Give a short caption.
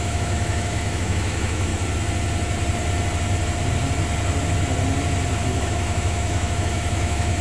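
Bosch WAE20462TR front-loading washing machine in its final spin, the drum spinning steadily: a constant whine over a low hum and an even rush, with no rise or fall.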